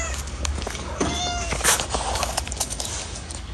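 Cat meowing twice: a short meow that rises and falls right at the start, and a second, steadier meow about a second in.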